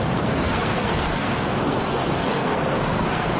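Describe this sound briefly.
Gulf of Mexico surf washing gently onto the beach, a steady hiss of waves, with wind rumbling on the microphone.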